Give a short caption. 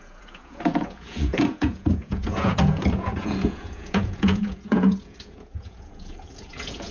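Water pouring and splashing, broken by knocks and clatter as a plastic bucket is handled under an open sink drain.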